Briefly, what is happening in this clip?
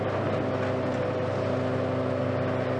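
Hitachi Kiesel KMC520 high-reach demolition excavator running steadily under working load, a constant engine and hydraulic hum with several steady pitched tones, broken by a few faint knocks from concrete being broken away.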